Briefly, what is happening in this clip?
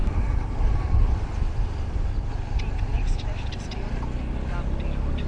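A motorbike running as it is ridden along a road, with a steady low rumble of engine and wind buffeting across the microphone.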